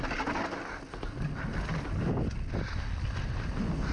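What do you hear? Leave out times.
Wind buffeting the camera microphone while a downhill mountain bike's tyres and frame rattle over rough trail at speed.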